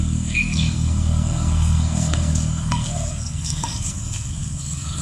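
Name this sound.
badminton racket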